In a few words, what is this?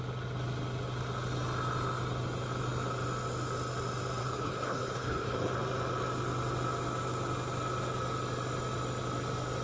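bench grinder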